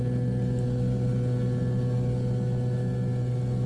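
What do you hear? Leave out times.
Steady drone of the MD-88's rear-mounted Pratt & Whitney JT8D-219 turbofan engines, heard from inside the cabin close to the engine: a loud low hum with several steady tones, some of which waver in a slow beat.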